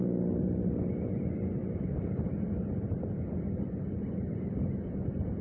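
Motorcycle under way at a steady pace: a steady engine hum with road and wind noise.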